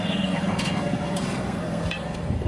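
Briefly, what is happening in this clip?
Steady low motor-like rumble of a roadside food stall, with scattered sharp clicks and a few short high beeps.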